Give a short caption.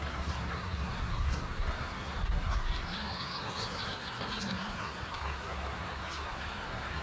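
Small creek running steadily over a shallow riffle, an even wash of water.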